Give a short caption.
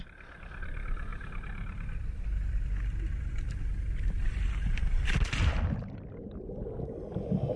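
Steady underwater rumble of a boat engine's drone mixed with the bubbling exhaust of a diver breathing from a compressor air hose.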